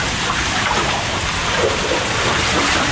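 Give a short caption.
Steady rush of water inside a concrete drainage culvert, with the splashing of people wading through it.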